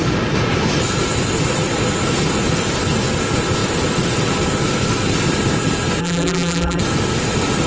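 Steady low mechanical rumble of an industrial coil upender running as its ring-geared drum turns a steel coil.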